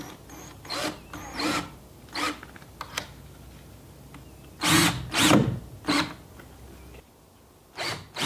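Cordless drill driving a 1 1/4 inch wood screw into a board, run in short bursts: about a dozen brief whirs in three groups, with the screw seating in the wood.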